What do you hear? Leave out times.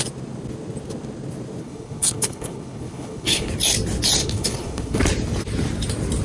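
Scattered light clicks and taps of fabric and tools being handled.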